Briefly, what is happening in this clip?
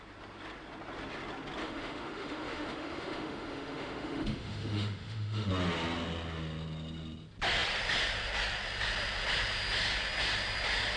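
Steam locomotive sounds.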